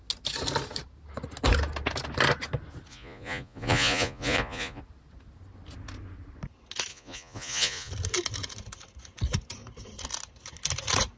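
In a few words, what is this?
power tool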